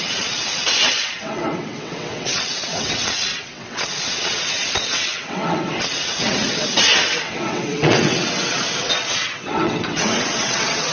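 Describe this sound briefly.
A 1000 W fiber laser tube cutter cutting metal tube.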